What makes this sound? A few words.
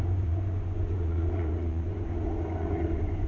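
motor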